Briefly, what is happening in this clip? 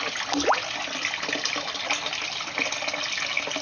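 A few knocks and splashes of liquid in a big glass jug of fruit mash.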